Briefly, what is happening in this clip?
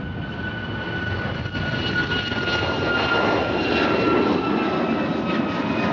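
Jet airliner's engines passing close by: a roar with a high whine that falls slowly in pitch, growing louder.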